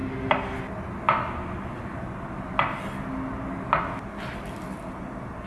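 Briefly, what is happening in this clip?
Kitchen knife slicing through avocado and tapping down on a wooden cutting board: five short knocks at uneven intervals, the first one faint.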